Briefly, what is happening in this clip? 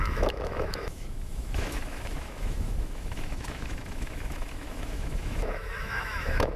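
Downhill mountain bike ridden fast over a rough dirt trail, heard through a bike-mounted GoPro: heavy wind buffeting on the microphone over the rumble and rattle of tyres and frame on the ground.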